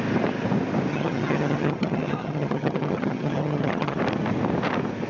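Quad (ATV) running while it rides over a rough dirt road, with frequent clattering knocks and wind buffeting the microphone.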